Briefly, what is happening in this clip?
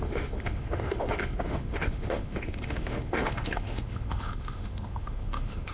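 Close-miked eating: biting and chewing chocolate-coated sweets, with many small, sharp, irregular crunches.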